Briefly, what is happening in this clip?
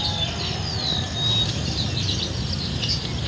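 Outdoor ambience of small birds chirping in short high calls and whistles, over a steady high insect drone and a low rumble.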